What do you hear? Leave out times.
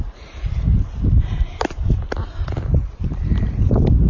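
Wind buffeting the phone's microphone as a low, uneven rumble, with footsteps and a few sharp knocks from the phone being carried and handled while walking.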